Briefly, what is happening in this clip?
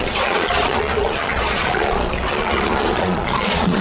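Floodwater inside a house sloshing and splashing around someone wading through it, continuous and uneven.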